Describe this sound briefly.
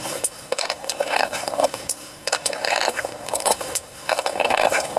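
Small screws being undone with a screwdriver and a circuit board being handled in its aluminium housing: irregular clicks, ticks and light metallic clatter.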